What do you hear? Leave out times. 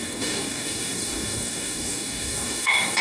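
Kitchen tap running into a sink while dishes are washed.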